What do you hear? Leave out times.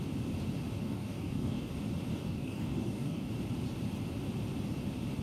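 Steady low rumble of an Airbus A380 taxiing, heard inside the cabin: engines at taxi power and cabin air, with a faint steady high whine above it.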